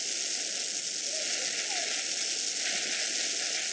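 Water from a garden hose sprayer shooting up in a jet and raining down on a trampoline: a steady hiss and patter of spray.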